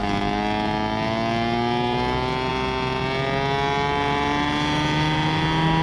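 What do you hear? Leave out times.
Saturn car's engine noise picked up by the AM radio and played loudly through the car's speakers: a whine with many overtones that rises and falls with engine revs.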